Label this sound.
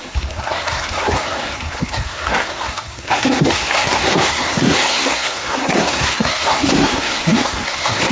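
horse splashing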